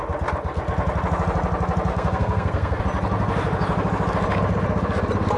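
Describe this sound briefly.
Motorcycle engine running under way, an even, rapid beat of exhaust pulses.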